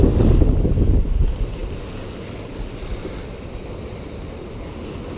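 Wind buffeting the microphone over sea waves washing against the rocks of a jetty, a rough low rumble that is strongest for about the first second and a half and then eases.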